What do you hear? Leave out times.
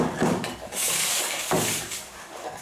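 Metal clatter of a stand mixer's aluminium flat beater being handled: irregular knocks and clinks.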